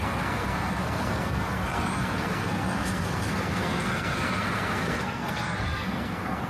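Steady low rumble of road traffic, vehicles running along a suburban street.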